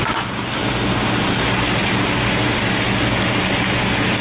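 Diced onion and red pepper sizzling steadily in olive oil in a cast iron pan over medium heat, with faint crackles. A sharp double click about a third of a second in as the plastic flip cap of a pepper shaker is snapped open.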